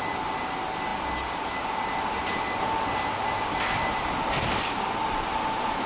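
Tram interior noise while riding: a steady running rumble with a constant electrical hum. There are two sharp knocks, about four and four and a half seconds in, and the second is the louder with a low thud.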